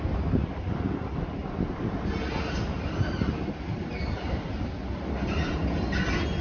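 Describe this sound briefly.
Hydraulic demolition excavator working on a concrete building: a steady engine rumble with a faint high hydraulic whine, broken by sharp cracks and clatters as concrete is crushed and rubble falls.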